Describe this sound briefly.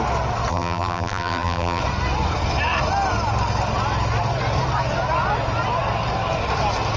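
Combine harvester engines running in a demolition derby arena: a loud, steady low rumble, with voices heard over it now and then.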